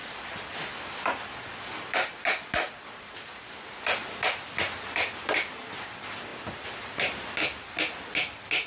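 Hand hammer striking a cold 1/2 inch round steel bar on an anvil: about eighteen sharp metallic taps with a short ring, in small irregular groups of two or three a second. The taps are the bar being marked where it will be bent.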